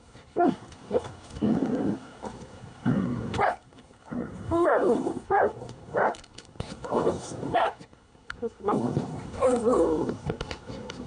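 Eight-week-old Rottweiler puppies barking in short, repeated yaps, about a dozen over several seconds. About eight and a half seconds in there is a longer, wavering stretch.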